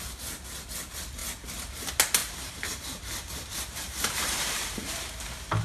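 Pole pruning saw cutting a mango tree branch: a run of short, repeated saw strokes, with two sharp cracks just over two seconds in.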